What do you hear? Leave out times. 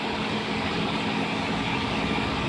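Heavy diesel engines running steadily, from the Lovol backhoe loader and the dump truck as its bed is hoisted up to unload the backhoe.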